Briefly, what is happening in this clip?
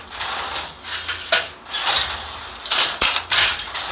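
Wooden handloom being worked. Rapid clacks and knocks of the shuttles and the beater (sley) come in bursts of several strokes with short pauses between them.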